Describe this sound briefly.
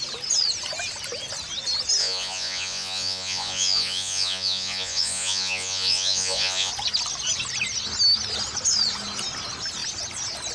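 Many white-eyes (pleci, Zosterops) twittering together in a dense chorus of rapid, high chirps and trills that never lets up.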